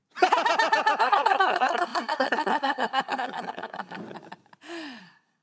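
A woman laughing: one long peal of rapid ha-ha pulses that slowly falls in pitch and fades, followed by a short breathy gasp near the end.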